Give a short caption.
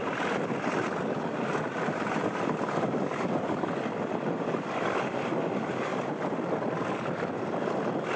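Steady running noise of a diesel-hauled passenger train heard from an open carriage window: wheels on the rails and rushing air, holding an even level throughout.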